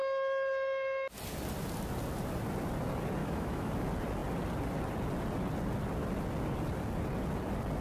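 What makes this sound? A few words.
siren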